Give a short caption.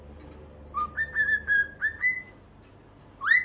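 Pet cockatiels whistling.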